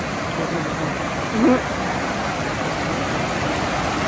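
Shallow creek water rushing and splashing over sandstone shelves in a small cascade, a steady rush. A brief vocal sound about one and a half seconds in.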